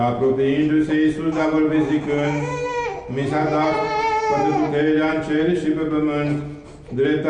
Botez, Largu
Botez=Baptism by the Rumanian Orthodox
Romania